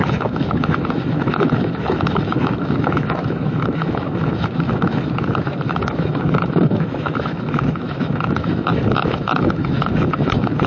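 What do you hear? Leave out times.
Mountain bike ridden over a dirt trail covered in dry fallen leaves: steady tyre and wind noise on the camera microphone.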